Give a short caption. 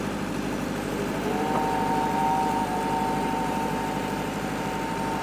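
Diesel generator and electric Wood-Mizer LT70 sawmill running steadily between cuts, with no log being sawn.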